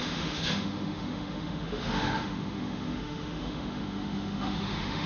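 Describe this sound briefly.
Garment workshop machinery: a steady mechanical hum that fades out and returns a few times, over a background of noise with scattered clicks and clatter.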